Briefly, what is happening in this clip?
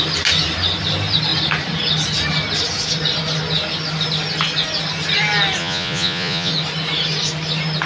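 Many birds chirping at once in a continuous chorus of short calls, over a steady low hum.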